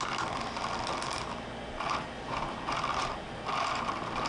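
3D-printed plastic charkha turned by hand to spin cotton: the drive wheel, pulley and spindle whir and rattle, the rattle swelling about once a second.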